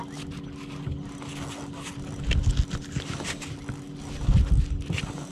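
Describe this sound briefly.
Rustling and scraping as a fabric fishing glove is pulled on and its wrist strap is fastened, with scattered clicks and a couple of brief low thumps, over a steady low hum.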